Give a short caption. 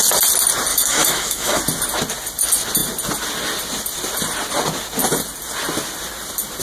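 A dog making play noises during rough play with a person's hands, with scuffling.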